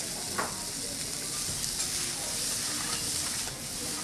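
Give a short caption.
Bean sprouts sizzling on a hot teppanyaki steel griddle, with a steady hiss.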